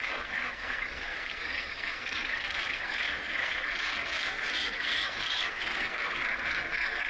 Bempton, UK - Gannet colony soundscape ...
Gannet colony soundscape ... RSPB Bempton Cliffs ... gannet calls and flight calls ... kittiwake calls ... lavalier mics in parabolic reflector ... warm ... sunny morning ...
Bridlington, UK, 22 July 2016, ~07:00